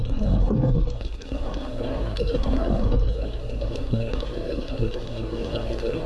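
Underwater ambience picked up by an action camera's housing while a diver swims: a low rumble of moving water with a steady faint hum and scattered faint clicks, and a louder rush of water about half a second in.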